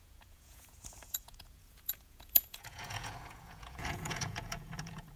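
A few sharp metallic clicks, then a rattling whir for about two and a half seconds from the restored pre-war JEP tinplate locomotive's clockwork mechanism running.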